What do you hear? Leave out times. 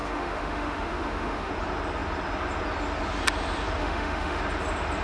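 Norfolk Southern diesel freight locomotives approaching, a steady low rumble growing gradually louder.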